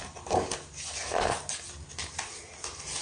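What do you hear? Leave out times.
A hardcover picture book being opened and its pages turned: a few short paper rustles and soft knocks of handling.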